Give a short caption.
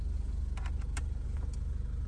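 Nissan QD32ETI 3.2-litre four-cylinder turbo diesel idling steadily, heard from inside the cabin as a low hum. Occasional sharp clicks of dash switches and plastic trim being handled.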